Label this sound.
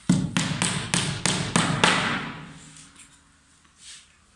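hammer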